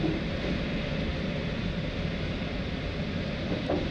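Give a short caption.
Steady rush of airflow around the cockpit of an L-23 Blaník glider in flight, with a few faint short ticks spread through it.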